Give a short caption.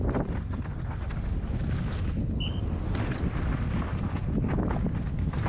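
Downhill mountain bike descending a dirt and gravel track at speed, heard from a helmet camera: a steady rush of wind on the microphone, with tyres and bike parts rattling over rocks and bumps.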